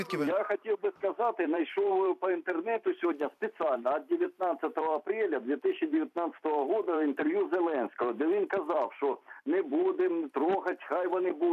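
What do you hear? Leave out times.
A caller talking without pause over a telephone line, with the thin, narrow sound of a phone call.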